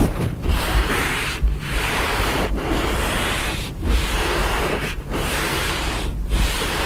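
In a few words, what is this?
microphone rubbing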